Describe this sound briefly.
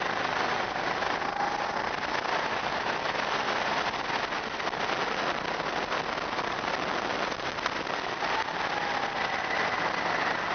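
Go-kart running at speed, heard from the driver's seat, its motor note rising and falling a little through the corners, with heavy wind noise on the microphone.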